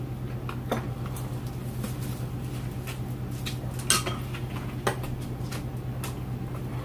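Metal spoon and chopsticks clicking against bowls and dishes while eating: a few scattered light clicks, the sharpest about three and a half seconds in, over a steady low hum.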